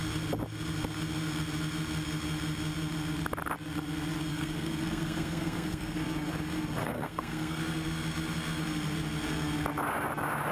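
Tricopter's electric motors and propellers running with a steady hum, heard close up through the onboard camera, dipping briefly about three times as the throttle changes. Near the end a rushing noise joins in.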